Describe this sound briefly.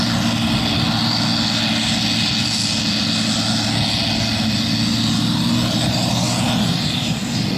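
Case IH Axial-Flow 5088 combine harvester working under load while harvesting barley: a steady drone of its engine and threshing machinery.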